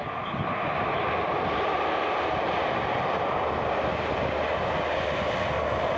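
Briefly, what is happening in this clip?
Four-engine turboprop patrol aircraft, a Lockheed P-3 Orion with Allison T56 engines, taxiing with its propellers turning: a loud, steady engine and propeller sound with a held whine.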